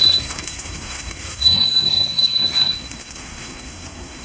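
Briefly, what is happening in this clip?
Freshly deep-fried breaded chicken cutlet crackling and sizzling as its crust settles.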